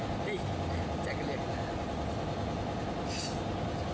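A steady low rumble, as of an engine running nearby, under a few brief bits of speech, with a short hiss about three seconds in.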